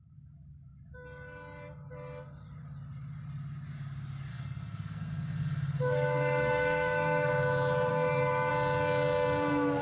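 WDP4D diesel locomotive approaching at speed, its engine rumble growing louder, sounding its multi-tone horn: two short blasts about half a second in, then one long blast from about five and a half seconds in, its pitch dipping slightly near the end as the locomotive reaches the camera.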